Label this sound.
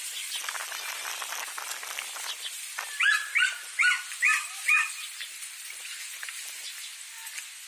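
dog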